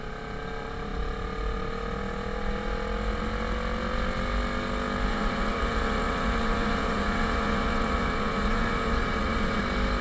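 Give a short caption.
Motorcycle engine running while riding.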